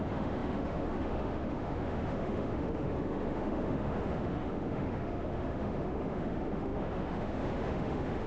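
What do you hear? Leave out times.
Helicopter engine and rotor noise heard from inside the open-door cabin while hovering, loud and steady throughout.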